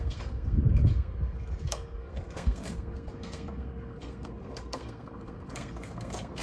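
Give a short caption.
Irregular light clicks and rattles of a knitting machine's cast-on comb being hooked onto the freshly knitted row along the needle bed.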